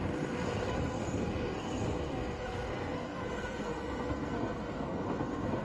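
Electric commuter train moving past a station platform: steady noise of wheels on the rails with faint steady whining tones above it.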